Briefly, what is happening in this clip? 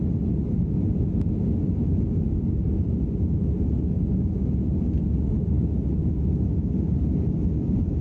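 Cabin noise inside an Airbus A320 climbing out after takeoff: a loud, steady, deep rumble of engines and airflow that holds level throughout.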